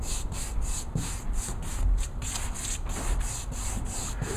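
Paintbrush bristles scrubbing paint onto a wall corner in quick back-and-forth strokes, about four a second.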